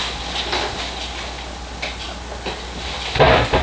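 A single loud knock, like something hard struck or set down, about three and a half seconds in, over quiet room sound.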